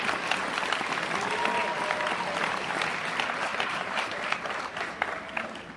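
Audience applauding, a dense patter of many hands clapping with a few voices faintly over it; the clapping dies away near the end.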